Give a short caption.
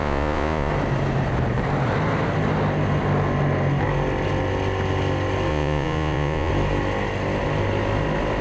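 Onboard sound of a Suzuki SV650 V-twin race motorcycle under hard acceleration, the engine note climbing steadily along a straight.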